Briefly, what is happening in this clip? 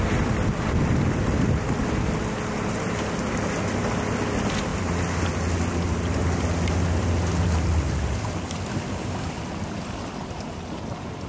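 Wind rumbling on the microphone over moving river water while an elephant wades through the river.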